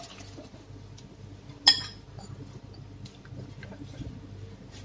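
A single ringing clink about two seconds in, a glass bowl knocking against a metal cooking pot as chopped plantain is tipped in. Otherwise only faint small knocks over a low steady hum.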